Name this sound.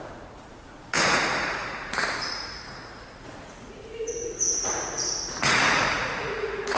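jai alai ball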